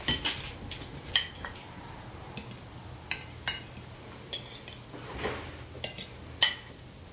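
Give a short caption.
Metal fork clinking and scraping against a ceramic bowl and plates as salad is served: a dozen or so separate light clinks, a few in quick pairs.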